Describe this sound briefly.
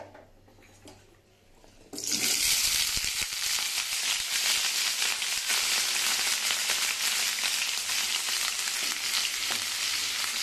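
Diced raw potatoes dropped into hot oil tempered with nigella seeds in a kadai: a few faint crackles of oil.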